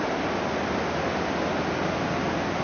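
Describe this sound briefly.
Ocean surf breaking on a sandy beach: a steady, even wash of noise with no let-up.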